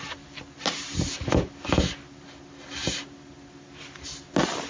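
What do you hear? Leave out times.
Hands crumpling and twisting a crinkled obiage (kimono sash scarf) into a flower: short spells of fabric rustling and a few soft knocks of hands against a wooden table.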